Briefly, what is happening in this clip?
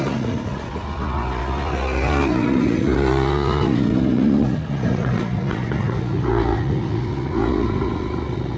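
Off-road motorcycle engine running under load while riding, its pitch rising and falling with the throttle.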